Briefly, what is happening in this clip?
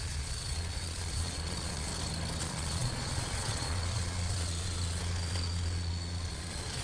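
Electric motor and shaft-driven drivetrain of a Tamiya TT-01D RC drift car whining, the pitch rising and falling again and again as the throttle is worked. A steady low rumble runs underneath.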